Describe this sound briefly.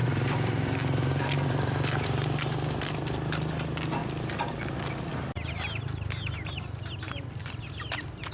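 Chickens calling, many short overlapping clucks and cheeps.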